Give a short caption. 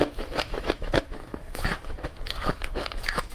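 Close-up biting and chewing of powdery ice coated in matcha powder.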